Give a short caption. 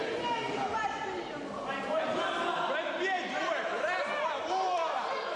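Voices shouting and talking, echoing in a large sports hall, with a few sharp thuds of gloved punches landing.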